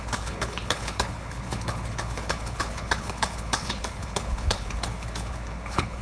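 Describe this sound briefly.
Tarot cards being shuffled and handled by hand: a run of quick, irregular clicks and light snaps of card stock.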